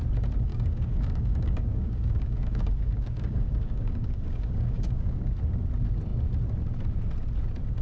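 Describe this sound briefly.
Steady low rumble of a car driving on a wet road, heard from inside the cabin, with raindrops ticking on the windshield.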